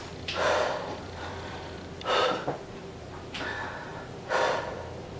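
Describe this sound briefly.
A man breathing hard while recovering from pull-ups.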